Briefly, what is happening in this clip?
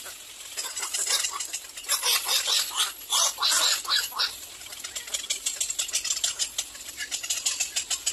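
Little egret chicks giving rapid, clicking chatter calls in repeated bouts.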